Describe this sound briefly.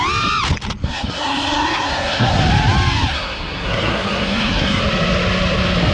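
Onboard raw audio of a 5-inch FPV quadcopter's 2207 brushless motors and propellers: a loud whine that keeps rising and falling in pitch as the throttle changes, with wind rush over the camera.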